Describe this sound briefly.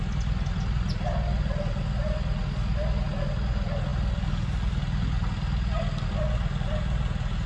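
Tractor engine idling steadily, a low, even engine sound.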